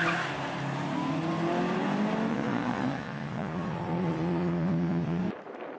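Honda B16A1-engined MG ZR rally car driven hard, its engine revving and climbing in pitch as it accelerates, with a brief tyre squeal at the start. Near the end the sound cuts suddenly to a quieter, more distant engine note.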